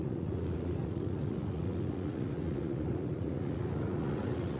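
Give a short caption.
A large pack of cruiser motorcycles riding together, many engines running loudly at once.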